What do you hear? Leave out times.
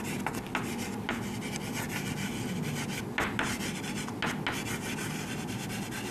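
Chalk writing on a chalkboard: a quiet, steady scratching of chalk across the board, broken by a few short sharp taps as the chalk strikes the surface.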